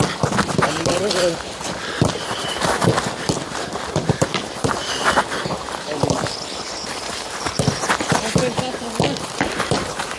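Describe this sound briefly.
Footballs being kicked on a grass training pitch.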